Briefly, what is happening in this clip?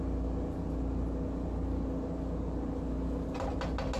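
A spoon tapping and clinking against the rim of a cooking pot and a plate in short runs of quick clinks.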